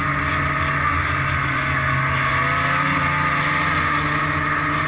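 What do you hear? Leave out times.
Snowmobile engine running under way, its pitch rising and falling as the throttle changes.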